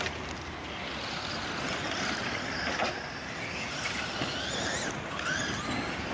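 Electric motors and drivetrains of Traxxas RC trucks whining, rising and falling in pitch as they speed up and slow down on dirt. A short knock about three seconds in fits a truck landing a jump.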